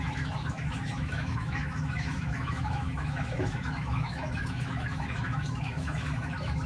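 Steady low room hum and hiss, with faint rustling of a cotton onesie being pulled onto a vinyl doll.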